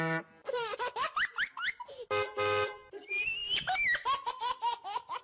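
A high-pitched voice laughing in quick short bursts, with a high rising squeal about halfway through.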